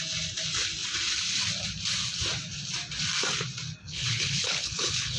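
Plastic bubble-wrap packaging crinkling and rustling as it is handled and squeezed, with a couple of sharper crackles about halfway through.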